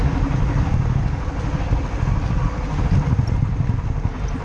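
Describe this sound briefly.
LEGO train rumbling and rattling steadily along plastic track, heard close up from a camera riding on the train.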